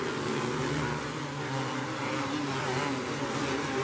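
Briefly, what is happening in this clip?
Several outlaw karts racing on a dirt oval, their small engines running hard and overlapping in one continuous drone.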